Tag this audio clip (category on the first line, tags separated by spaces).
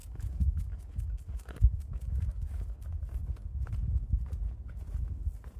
Soundscapes > Nature
birds dog nature walk